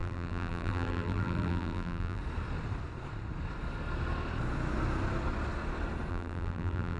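GPX Demon GR200R motorcycle's single-cylinder engine running while the bike moves through traffic, its revs climbing about a second in, with wind and road noise and surrounding traffic.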